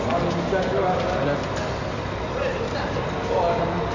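Indistinct voices of people talking, with footsteps on a tiled floor.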